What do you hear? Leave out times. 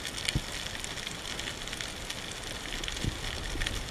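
Underwater ambience heard through a submerged camera: a steady crackling hiss made of countless tiny clicks, with a few louder clicks standing out.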